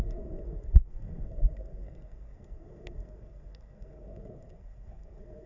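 Muffled underwater sound of water moving around the camera: a low rumble that swells and fades, a sharp knock about half a second in, and faint scattered ticks.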